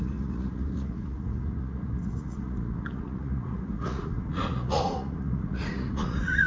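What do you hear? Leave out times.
Steady low hum of a quiet room, with faint rustling as gloved hands press potting soil, and a few soft breaths or sniffs.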